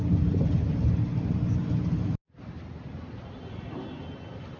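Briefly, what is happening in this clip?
Steady engine and road noise from inside a moving vehicle.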